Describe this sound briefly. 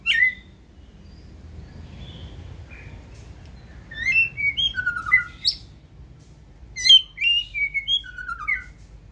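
White-rumped shama singing.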